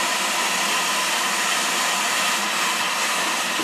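Steam locomotive hissing loudly and steadily as steam escapes at the buffer beam where the Ivatt Class 2MT 46447 is coupled to a steam-heated coach.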